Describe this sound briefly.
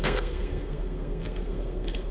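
Crinkling of plastic and cardboard packaging, with scattered sharp crackles and clicks, as a 9V battery is pulled out of its blister pack. A faint low hum runs underneath.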